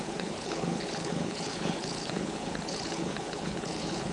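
Ragdoll mother cat purring steadily while her kittens nurse at her belly, a continuous pulsing rumble, with short soft higher rustling sounds coming and going over it.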